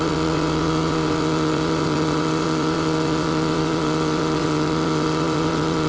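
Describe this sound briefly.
Electric fuel pump running steadily with a constant hum, holding about 7 psi in the carburetor's fuel log with the engine not yet running.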